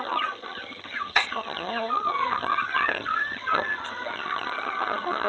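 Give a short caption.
A flock of chickens clucking, many short overlapping calls.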